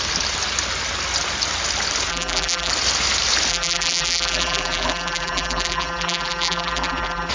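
Marinated chicken pieces deep-frying in hot oil in a wide metal kadai, a dense sizzling crackle that grows as more pieces are dropped in. Near the end the high hiss falls away sharply.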